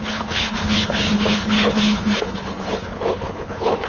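A cloth towel rubbing back and forth across a chalkboard in quick, even strokes, wiping it clean. Near the end come a few short scratches of chalk writing on the board.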